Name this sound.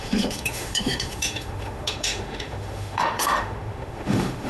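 cutlery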